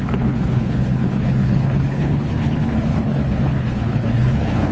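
SUV engines running steadily with a low hum as a convoy, a Hummer H2 among them, drives slowly close by over rough ground.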